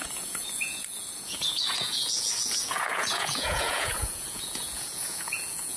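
Steady high-pitched insect chorus, with scattered clicks and a burst of rustling about three seconds in.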